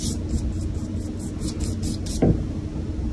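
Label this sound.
paintbrush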